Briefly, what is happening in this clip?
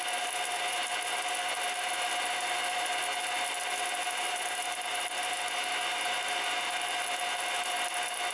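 A small oil centrifuge's electric motor spinning its bowl at full speed, having just come up to speed: a steady whine of several held tones.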